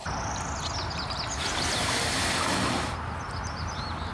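Small songbirds chirping again and again over a steady rushing outdoor background with a low rumble; the rushing swells to a louder hiss for about a second and a half in the middle.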